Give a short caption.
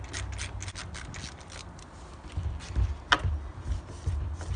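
Handling noise from the camera being moved and repositioned.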